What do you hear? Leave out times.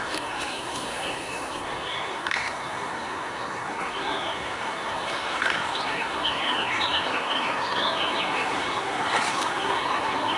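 Waterfowl calling: scattered short, high calls and soft quacking sounds over a steady background hiss, with a few sharp clicks.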